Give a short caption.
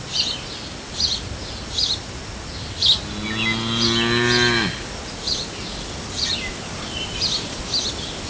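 Songbirds chirping over and over, with a farm animal giving low calls: two short ones.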